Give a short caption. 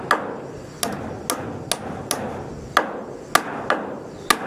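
Hammer driving a nail into a timber roof beam.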